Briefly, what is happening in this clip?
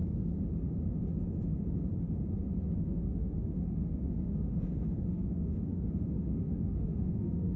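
Airliner cabin noise by a window seat over the wing: a steady rumble of the jet engines and the aircraft rolling along the runway.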